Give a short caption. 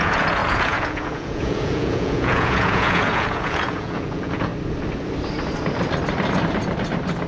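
A Takeuchi TB2150 excavator's diesel engine running under load while it works rock.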